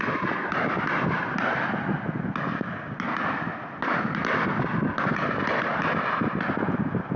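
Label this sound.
shotgun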